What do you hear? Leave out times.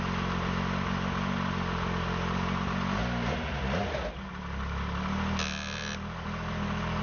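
Yamaha Viper snowmobile's 1049 cc three-cylinder four-stroke engine running at a steady idle.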